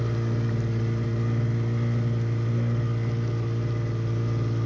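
Motorboat engine running steadily at constant speed with a strong low hum, pulling a second small boat on a tow rope.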